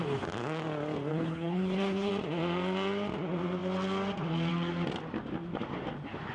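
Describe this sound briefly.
Rally car engines at high revs, their pitch climbing and dropping again and again with throttle and gear changes as the cars pass.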